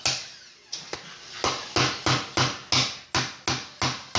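Small hammer cracking a cooked crab claw on a wooden cutting board: a run of sharp knocks, a few spaced ones and then a steady beat of about three a second, stopping suddenly near the end.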